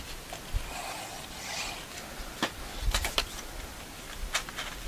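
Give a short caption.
Kraft cardstock being handled and pressed flat by hand.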